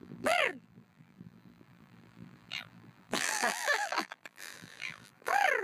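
Red-billed gulls calling with harsh squawks that slide down in pitch. There is one about half a second in, a loud run of calls between about three and four seconds, and another near the end.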